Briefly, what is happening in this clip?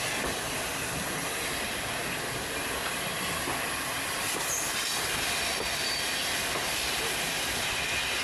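Railway coach running along the track, heard from an open carriage window: a steady rumble and rush of air with sharp clicks at uneven intervals as the wheels cross rail joints.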